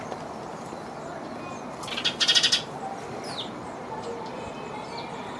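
Wild birds calling outdoors: a short, loud, rapid rattling chatter about one and a half seconds in, then a brief falling whistle. A single click comes just after the start.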